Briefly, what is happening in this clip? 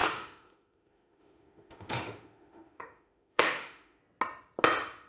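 Cordless impact driver with a 14 mm socket hammering on a flywheel puller's bolt to pull the flywheel off a Honda CRF450R crankshaft, in a string of short bursts with pauses between.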